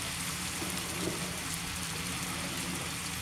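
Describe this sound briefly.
Scallops and chorizo frying in oil and garlic butter in a frying pan: a steady sizzling hiss, with a low steady hum underneath.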